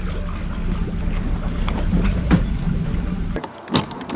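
An engine running steadily with a low, even hum, which cuts off abruptly about three seconds in; a couple of sharp knocks follow.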